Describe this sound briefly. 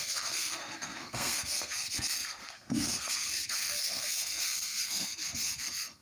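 Whiteboard duster wiping marker off a whiteboard: long rubbing strokes, hissy and high-pitched, broken by short pauses, with a few sharp knocks between strokes.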